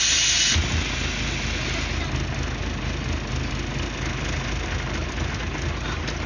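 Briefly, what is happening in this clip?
Scania CN113CLB city bus heard from inside the cabin.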